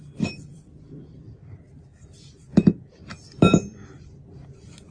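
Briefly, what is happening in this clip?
A cut steel axe-head blank clinking and ringing as it is handled and set down on concrete, about six sharp knocks spread out.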